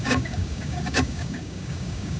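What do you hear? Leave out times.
Small hand carving tool cutting fine detail into walnut.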